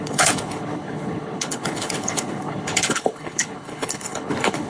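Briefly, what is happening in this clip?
Light, irregular clicks and taps of hands handling foam sheet flower pieces on a table, over a faint steady hum.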